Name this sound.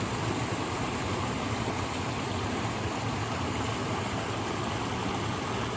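creek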